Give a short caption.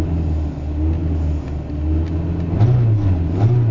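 Rally car engine idling, heard from inside the cabin.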